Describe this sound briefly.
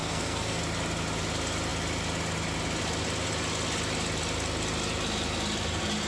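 Tractor and forage chopper running steadily while chopping hay: a constant, low engine drone with a dense rushing hiss over it.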